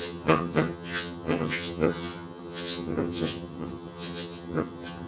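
A kitchen knife cutting through celery stalks held in the hand, about a dozen irregular short cuts, with the pieces dropping into a blender jar.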